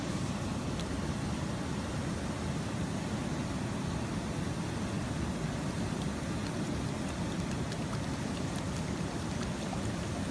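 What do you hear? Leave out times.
Steady rushing of a wide waterfall, a constant even noise with no breaks.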